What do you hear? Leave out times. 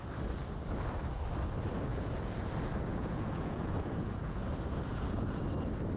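Strong wind buffeting the microphone, over waves washing and splashing against shoreline rocks.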